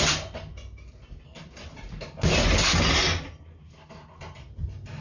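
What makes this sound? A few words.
heavy bag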